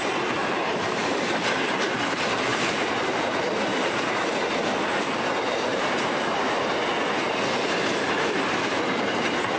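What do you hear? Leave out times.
Wagons of a long steel and container freight train rolling past close by: a steady, unbroken rumble of steel wheels on the rails.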